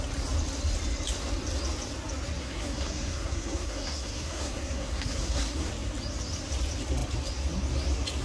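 Outdoor ambience: a low, uneven rumble with scattered faint clicks.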